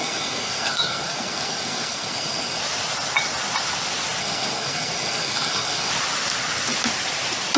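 Stainless steel cups clinking and knocking against the wooden box as they are handled and set down: a handful of sharp clinks, one with a brief metallic ring, the two loudest close together near the end. A steady rushing hiss of a stream runs underneath.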